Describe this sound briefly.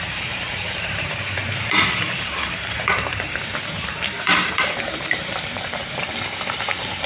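A large momo deep-frying in oil on a low flame: a faint, steady sizzle.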